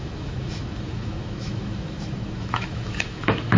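Scissors snipping through cotton fabric: a few quiet clicks and snips, with sharper clicks toward the end and a louder knock just before the end as the scissors are put down on the table, over a faint low hum.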